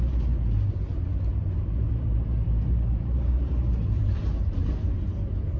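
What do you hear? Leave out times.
Scania K310UB city bus heard from inside the passenger saloon.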